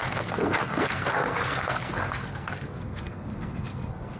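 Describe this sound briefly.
A horse's hooves splashing through shallow pond water, in irregular bursts of sloshing steps.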